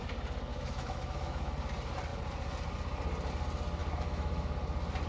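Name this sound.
motor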